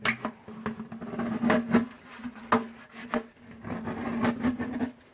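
Vice grips clamping and bending the cut edge of a sheet-metal stovepipe: irregular sharp metallic clicks and scrapes.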